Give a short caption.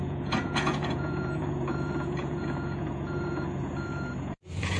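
Komatsu PC45 mini excavator's diesel engine running steadily.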